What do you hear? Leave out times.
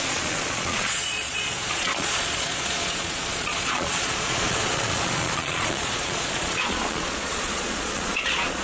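Fried chicken pieces sizzling in a hot wok of sauce as a metal ladle stirs and tosses them, with scattered clanks and scrapes of the ladle against the wok.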